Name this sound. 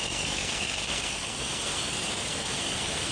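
angle grinder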